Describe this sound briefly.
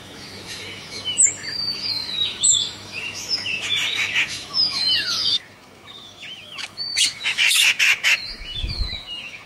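Small birds calling outdoors.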